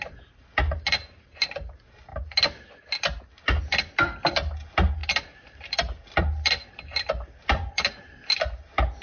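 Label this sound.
shop press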